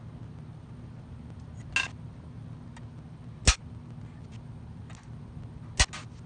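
Three sharp metallic clanks, about one and a half, three and a half and five and a half seconds in, the middle one loudest, as a flat steel bar and a folding metal hole-spacing layout tool are handled and set down on a steel fixture table. A steady low hum runs underneath.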